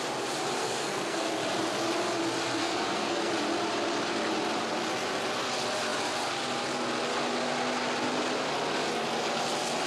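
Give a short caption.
A field of IMCA Sport Modified dirt-track race cars running their V8 engines at racing speed around the oval. It is a steady, dense engine drone, with the notes of several cars overlapping and wavering as they come around.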